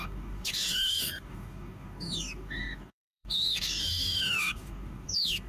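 Asian palm civet calling: a series of high, wavering squeals that slide downward in pitch, some drawn out for about a second and others short and steep. The last call arches up then down, and the calls break off in a moment of complete silence just before the middle of the series.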